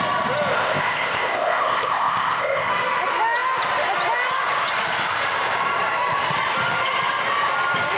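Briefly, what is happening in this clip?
Basketball dribbled on a hardwood gym court, with players and spectators shouting in a steady din of gym noise.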